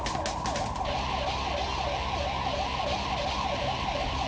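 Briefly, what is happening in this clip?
Ambulance siren on a fast yelp.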